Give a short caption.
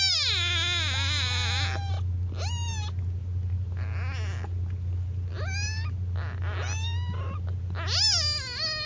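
Five-day-old kittens mewing.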